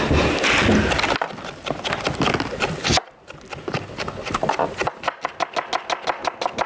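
Chef's knife chopping red pepper on a plastic cutting board: quick, even knife strokes, several a second, knocking on the board, clearest from about halfway in.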